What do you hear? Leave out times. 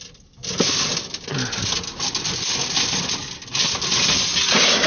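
Rummaging through shelves of coiled pilot tubing and loose metal fittings: coils shifted and pulled, parts clinking, rattling and scraping.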